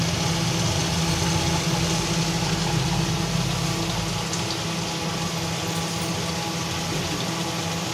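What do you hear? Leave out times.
Steady background hum with an even hiss and no distinct events.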